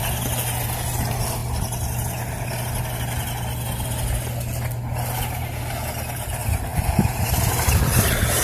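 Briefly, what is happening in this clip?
Redcat Sumo 1/24 scale RC monster truck's small electric motor and gears whining as it drives, cutting out briefly several times as the throttle is let off.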